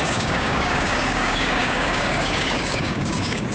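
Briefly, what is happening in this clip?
Heavy diesel cargo trucks driving past one after another, their engines running and pulling up through the revs, with tyre and road noise.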